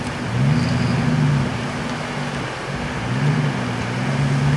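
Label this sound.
truck engine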